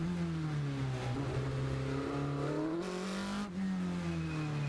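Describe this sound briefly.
Open-cockpit racing car's engine heard from on board, revving up and dropping back again and again as the car accelerates and lifts through a slalom of cone chicanes in low gears. The pitch rises and falls in quick repeated sweeps.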